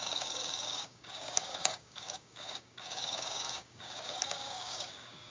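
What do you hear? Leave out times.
A SmartyKat Hot Pursuit cat toy's small electric motor whirring as it drives its wand around under the nylon cover, with the fabric scraping and rustling.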